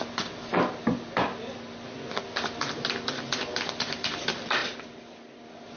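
A deck of oracle cards being shuffled by hand: quick, irregular clicks and flicks of the card edges, which stop about four and a half seconds in.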